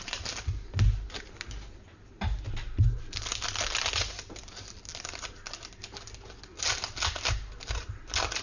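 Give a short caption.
Foil trading card pack wrappers being torn open and crinkled by hand, one rip after another, with occasional soft thumps.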